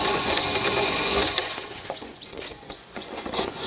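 A fishing rod swung through a cast, heard from a camera fixed to the rod: a rush of air and line running off the reel, loudest for the first second and a half and fading away over the next second or so. A few faint ticks follow near the end.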